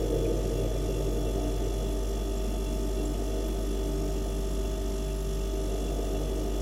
Sound effects > Objects / House appliances
Small hotel refrigerator motor
Small hotel refrigerator running. Recorded on an H2essential.
condenser, hotel, refrigerator, small